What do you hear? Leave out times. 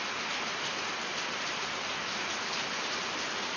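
Heavy rain pouring steadily, splashing onto wet brick paving.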